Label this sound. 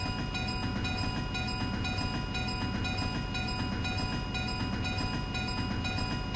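crossing bell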